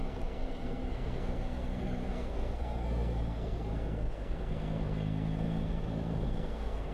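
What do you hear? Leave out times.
Yamaha Tracer 9 GT's three-cylinder engine running at low speed, with wind noise on the microphone.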